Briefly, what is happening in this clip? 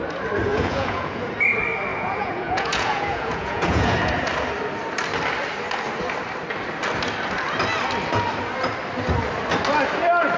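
Youth ice hockey game sound: spectators talking and calling out over sharp clacks of sticks and puck.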